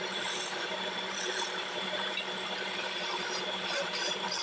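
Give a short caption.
Wood lathe running with a steady hum while a hand-held turning chisel cuts a spinning teak chair leg: a continuous scraping of the blade on the wood, dotted with many short ticks.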